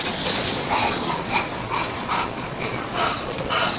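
Bulldog puppies making a string of short, high-pitched whines and yips while they tug at a toy together.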